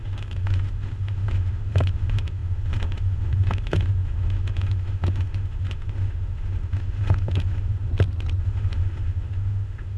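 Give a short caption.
Pickup truck driving along a road, heard from its open cargo bed: a steady low rumble of engine and tyres with scattered knocks as the truck goes over bumps.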